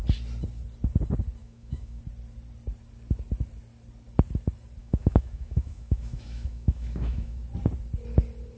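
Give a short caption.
Steady low machine hum from the laser-suite equipment, with scattered irregular soft thumps and clicks.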